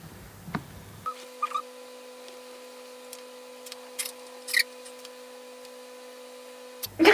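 Steady room noise with a low hum and a few faint, soft clicks.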